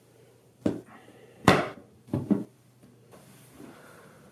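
Four hard knocks or thuds on wood, the loudest about one and a half seconds in and the last two close together, against the quiet tone of a small room.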